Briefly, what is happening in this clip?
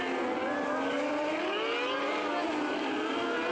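Several 600cc micro sprint cars' high-revving motorcycle engines racing around a dirt oval, their pitches overlapping and rising and falling constantly as they lift and accelerate through the turns.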